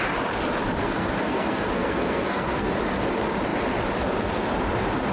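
Steady rush of water pouring over a small creek spillway.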